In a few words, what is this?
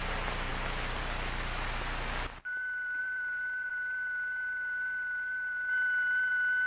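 transistor circuit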